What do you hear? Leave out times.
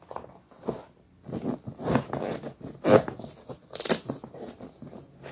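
Close handling noise from lacing up an ice skate: laces rubbing and tugging through the eyelets, with irregular clicks and knocks.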